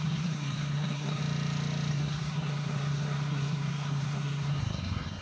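Italika FT 150 GTS single-cylinder engine running steadily in third gear on the stand, driving the spinning rear wheel through the chain, with no rubbing from the gearbox now that the broken third gear has been replaced. Near the end the engine note falls away.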